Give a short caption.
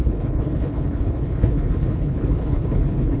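Steady low road and engine rumble heard inside a moving car's cabin while cruising.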